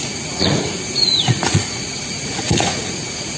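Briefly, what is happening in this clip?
Scattered footsteps and shoe scuffs on outdoor stone paving, irregular, with a few sharp clicks.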